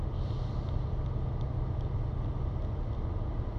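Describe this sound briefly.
Cummins L9 diesel engine of an Alexander Dennis Enviro500 MMC double-decker bus idling while the bus stands still, heard from inside on the upper deck.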